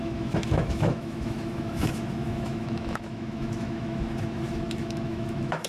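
Sharp metallic clicks of a steel tool and tweezers working at a ring clamped in a ball engraving vise, prying out the stones: three clicks close together about half a second in, then single ones spaced through the rest. A steady hum with a few held tones runs underneath.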